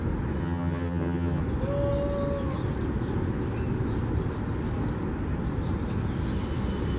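Small birds chirping, many short high chirps, over a steady low rumble, with one brief steady tone about two seconds in.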